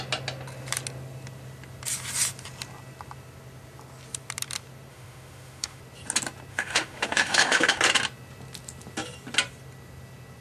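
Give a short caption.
Irregular clicks, taps and light clatters of small hard objects being handled, coming in scattered bunches, over a steady low hum.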